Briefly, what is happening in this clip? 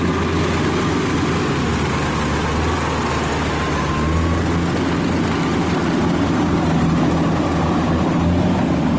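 Engine of a tracked rice-transport crawler running steadily as it crawls through mud under a heavy load of rice sacks, with a faint thin whine above it.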